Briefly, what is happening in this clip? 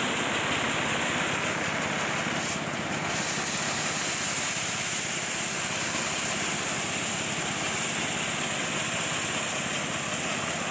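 Rice thresher with a shaking sieve and fan running steadily: a continuous mechanical noise that slowly gets quieter.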